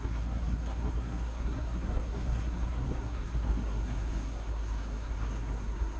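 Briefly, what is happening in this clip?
A vehicle's engine running steadily with a low rumble while the vehicle moves slowly, heard from a camera mounted on its hood. A faint, steady high tone sits above it.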